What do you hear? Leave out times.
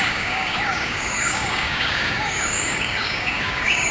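Wild birds calling and chirping in tropical forest.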